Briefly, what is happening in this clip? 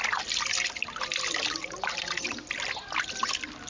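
Bath water being poured and splashed in irregular spurts.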